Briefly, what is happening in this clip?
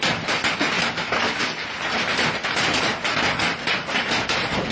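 Hailstorm: hailstones falling hard in a dense, continuous clatter of impacts on hard surfaces.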